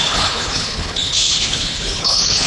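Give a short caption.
Sounds of an indoor futsal game in a large echoing hall: players' voices calling across the court and the ball knocking on the wooden floor, with scattered sharp thuds of kicks.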